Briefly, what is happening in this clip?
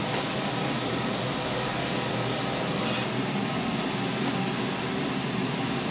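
Steady rushing background noise with no pattern or pitch, holding level throughout.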